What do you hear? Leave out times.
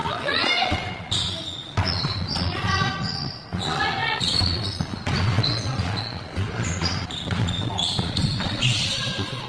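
Basketball bouncing on a hardwood gym floor, irregular knocks, with players' voices throughout, echoing in a large gym.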